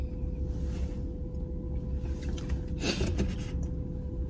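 Steady low rumble of a car's interior, with faint rustling and one short sound about three seconds in.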